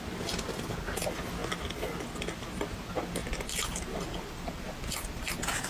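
Close-miked chewing and crunching of a mouthful of chocolate cake topped with cookie crumbs, with irregular short crackles and mouth clicks.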